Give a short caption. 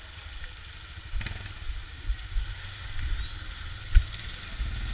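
Motorcycle engines running as a group of motorcycles pulls away and rides along a street, heard from a bike carrying the camera.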